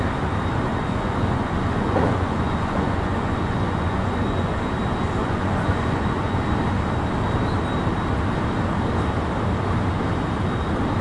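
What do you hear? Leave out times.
JR West 223 series 2000 subseries electric train running between stations, heard from inside the car: steady wheel and rail rumble with a faint steady high tone.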